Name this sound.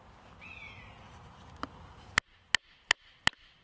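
knife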